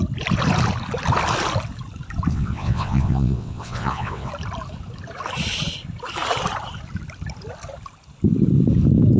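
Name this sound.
water splashing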